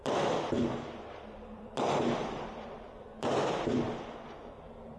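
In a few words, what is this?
firework cake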